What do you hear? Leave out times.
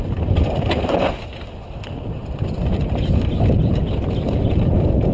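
Specialized Big Hit downhill mountain bike descending a dry dirt and rock trail, heard from a helmet-mounted camera: a rough rumble of wind on the microphone and tyres rolling over dirt and stones that swells and dips, broken by sharp knocks and rattles as the bike hits rocks.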